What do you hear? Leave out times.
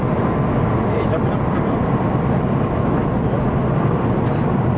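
Bus engine and road noise heard from inside the cabin: a steady drone as the bus drives along at an even speed.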